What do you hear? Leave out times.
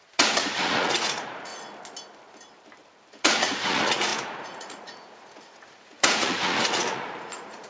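Lee-Enfield bolt-action rifle being reloaded, small metallic clicks and clacks of the action and stripper clip.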